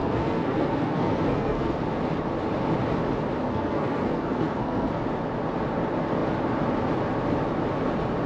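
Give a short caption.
A 2023 Jeep Wrangler Rubicon driving at motorway speed: steady road, tyre and wind noise, with its 2.0-litre four-cylinder petrol engine running under it.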